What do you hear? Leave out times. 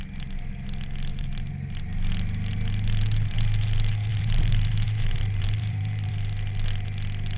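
Motorcycle engine running at steady revs while riding downhill, with wind rushing and buffeting over the mounted camera's microphone.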